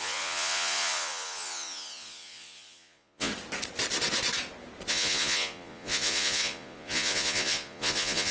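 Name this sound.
sandpaper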